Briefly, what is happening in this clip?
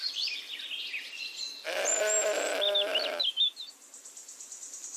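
A young goat kid bleating.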